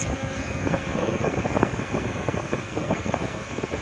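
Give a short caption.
Wind buffeting the microphone over running ship machinery.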